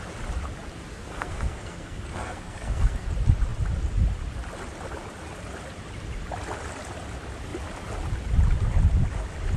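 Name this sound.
wind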